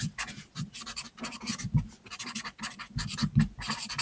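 Felt-tip marker writing on paper: faint, quick, short pen strokes, several a second, as words are hand-lettered.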